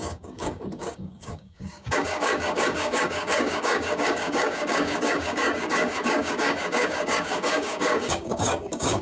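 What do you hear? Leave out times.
Spokeshave shaving a wooden banjo neck in quick, repeated scraping strokes.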